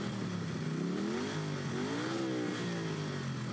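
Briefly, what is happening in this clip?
Moto Guzzi Norge 1200 GT 8V's 1151 cc V-twin running.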